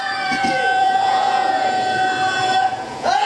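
A steady high ringing tone, dead flat in pitch like public-address feedback, held for about three seconds and cut off suddenly; voices call out just after.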